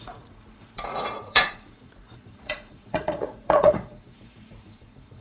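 Kitchen utensils and cookware clattering during plating: a handful of short clinks and knocks of metal on plates and pans.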